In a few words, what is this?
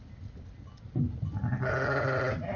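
goat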